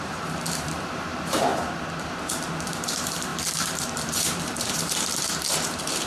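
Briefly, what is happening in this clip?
Foil wrapper of a basketball trading-card pack crinkling and tearing as it is ripped open by hand. A few soft rustles come first.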